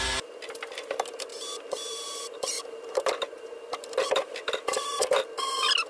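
A drill motor turning the ball screw stops abruptly about half a second in. It is followed by scattered sharp clicks and knocks of metal tools and parts being handled over a faint steady hum.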